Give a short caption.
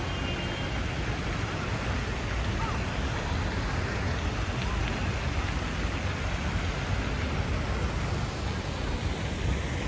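Steady hiss of falling water across the open square, with a low rumble of wind on the microphone.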